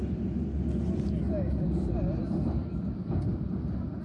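London Underground Circle line train running, a steady low rumble heard from inside the carriage.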